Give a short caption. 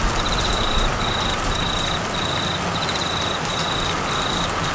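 Steady heavy monsoon rain falling on trees, grass and waterlogged ground.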